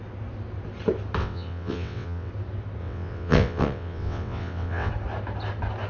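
A spoon knocking a few times against a small metal pot, the loudest knock about three and a half seconds in, then scraping as it stirs flour into a yeast starter. A steady low hum runs underneath.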